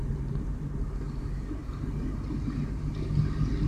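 Car engine and road noise heard from inside the cabin: a steady low hum and rumble as the car rolls slowly in third gear after a downshift from fourth.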